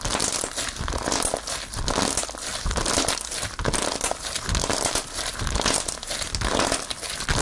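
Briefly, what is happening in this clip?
Cocomo Slime's 'Hot Choco Milk Block' slime being squeezed and kneaded by hand, giving a dense, continuous crackling and crinkling with a few brief pauses.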